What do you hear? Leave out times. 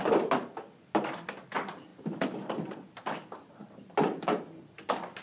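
A group's cup-rhythm routine.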